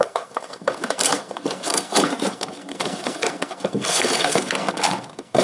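Cardboard Funko Pop box and its plastic insert being handled and opened: a run of small clicks, taps and plastic rustling, thickest about three and a half seconds in.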